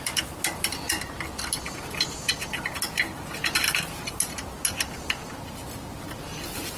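Light, irregular metallic clicks and clinks of a wrench and nut on a suspension bolt as the nut is threaded on by hand, stopping about five seconds in.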